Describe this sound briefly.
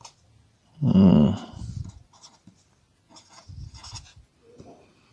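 Felt-tip marker scratching on paper in short strokes. Two louder low, drawn-out moaning sounds break in.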